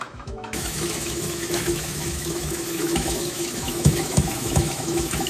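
Kitchen tap running steadily onto cherry tomatoes in a stainless steel mesh colander in a steel sink, turned on about half a second in. A few soft knocks come partway through as a hand stirs the tomatoes.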